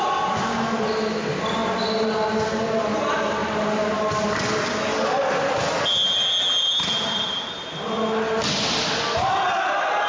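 Indoor volleyball match: a ball bouncing on the hall floor while spectators' voices carry on throughout. A short, high referee's whistle comes about five and a half seconds in, and the serve is hit about three seconds later.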